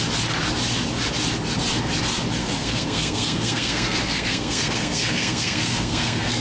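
Whiteboard eraser being rubbed across a whiteboard in many quick back-and-forth strokes to wipe off marker writing.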